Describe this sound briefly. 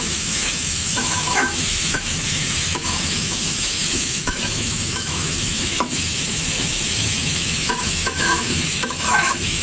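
Potatoes and shredded cabbage sizzling in hot oil in a karai, with a steady hiss and a spatula scraping and clicking against the pan as the vegetables are stirred.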